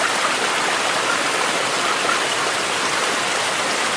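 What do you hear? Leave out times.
Stream water running steadily over stones in the shallows.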